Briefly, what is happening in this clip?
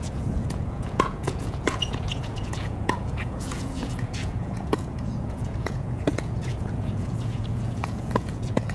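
A pickleball rally.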